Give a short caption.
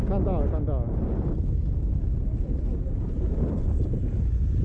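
Wind buffeting a GoPro Hero5 Black's microphone on the slope, a heavy low rumble throughout.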